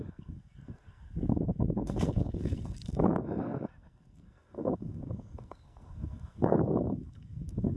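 Wind and handling noise on a handheld camera's microphone: irregular low rumbling bursts as the camera is moved about, with one brighter hissing rush about two seconds in.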